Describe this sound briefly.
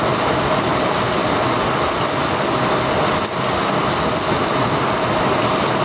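Heavy monsoon rain pouring steadily onto a flooded asphalt road, a dense even hiss of drops splashing on standing water.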